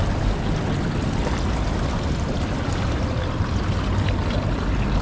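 Steady trickling and rushing of water running into the grated overflow gutter of an outdoor swimming pool.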